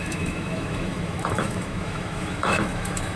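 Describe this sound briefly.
Chopped carrot sliding off a ceramic dish into a steel pot of milk: soft wet squishing and pattering, with a few light knocks.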